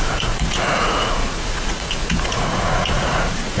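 Computer keyboard keys clicking as a few characters are typed, about half a dozen separate keystrokes spread unevenly over the few seconds.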